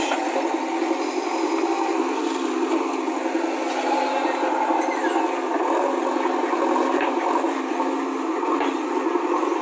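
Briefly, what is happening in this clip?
JCB 3DX backhoe loader digging with its diesel engine running steadily, broken by a few sharp knocks and clanks from the bucket and arm working the ground.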